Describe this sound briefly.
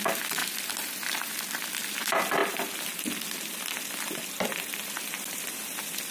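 Crepe batter sizzling in a hot oiled nonstick frying pan.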